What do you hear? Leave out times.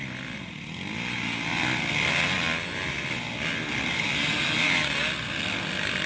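Motocross bike engines revving hard and easing off as the bikes ride the dirt track, their pitch rising and falling over and over.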